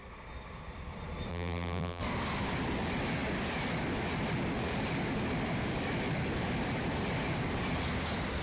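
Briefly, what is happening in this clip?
Electric trains passing through a station at speed, a loud rushing noise of wheels on rail.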